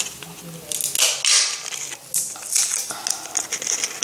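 Clear sticky tape being handled, torn and pressed onto a paper cube: a scattering of short crackles and sharp clicks.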